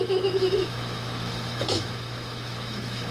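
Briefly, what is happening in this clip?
Sharp clicks or knocks of objects being handled.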